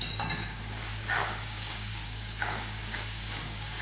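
A spatula stirring and scraping thick tomato-and-onion masala in a pan, with a low sizzle from the frying. There are a few scraping strokes about a second apart and a brief high squeak near the start.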